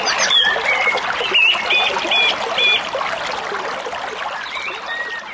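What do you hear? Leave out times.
A mountain stream rushing, with small birds chirping in short, repeated calls over it.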